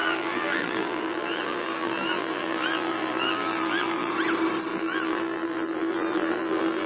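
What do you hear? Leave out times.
Steady outdoor background noise.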